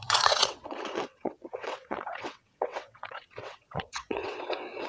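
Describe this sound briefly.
Close-miked chewing and crunching of pani puri: crisp, hollow fried puris bitten and chewed in a steady run of crackling crunches.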